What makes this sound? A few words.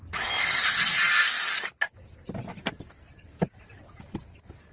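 circular saw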